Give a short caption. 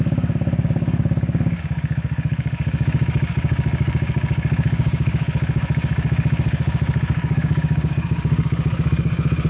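Honda Vario scooter's single-cylinder four-stroke engine running through an R9 Misano aftermarket exhaust. It starts right away and idles steadily.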